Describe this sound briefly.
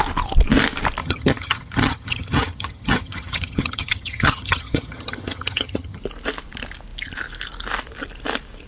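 Close-miked chewing of olbanggae-muk (Korean water-chestnut starch jelly): a steady run of small, wet, chewy mouth clicks.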